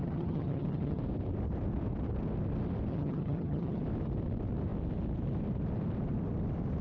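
Strong wind, about 20 knots, buffeting the microphone in a steady loud rush, with wind-driven waves breaking and washing over rip-rap rocks underneath.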